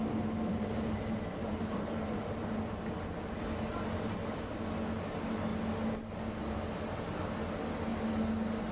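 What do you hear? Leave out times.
KONE M traction elevator car travelling through its shaft.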